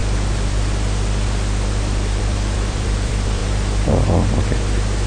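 Steady hiss of the recording's background noise with a low, even hum under it, and a brief voice-like murmur about four seconds in.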